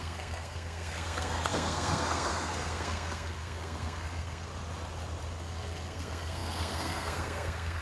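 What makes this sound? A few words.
ocean waves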